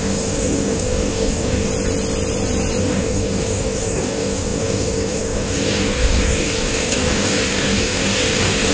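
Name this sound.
background noise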